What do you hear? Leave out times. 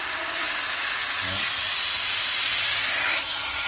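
Makita 12V cordless impact driver running free on the trigger, a steady high-pitched motor whir without hammering.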